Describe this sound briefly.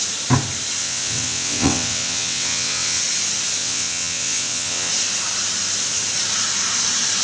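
Pressure-washer jet spraying water into the coil of a wall-mounted split air conditioner's indoor unit: a steady hiss, broken by a few short knocks and taps.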